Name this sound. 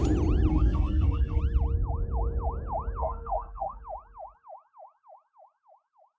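siren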